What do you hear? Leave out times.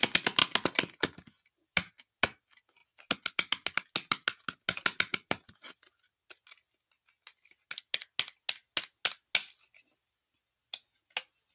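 Clear plastic cases and lids crackling and clicking as they are handled and pried open, in several bursts of rapid clicks.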